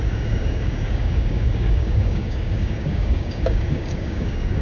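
Car cabin noise while driving slowly over a rough gravel road: a steady low rumble from the tyres and car, with a few sharp clicks and knocks, about halfway through and again a second or so later.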